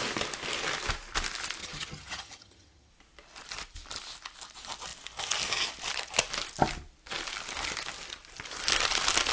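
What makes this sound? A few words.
plastic packaging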